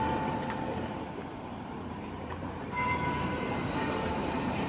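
A train running on rails: a steady rumble with a thin high tone that fades out and comes back about three seconds in, then cuts off abruptly at the end.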